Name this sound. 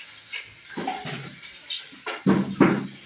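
whisk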